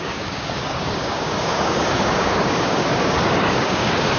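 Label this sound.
ocean waves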